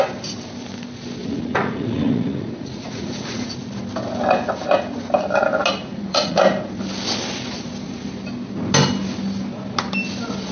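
Scattered light clicks and clinks of a liquid sample being fitted into a desktop spectrophotometer's transmission sample holder, clustered in the middle, with one sharper knock near the end.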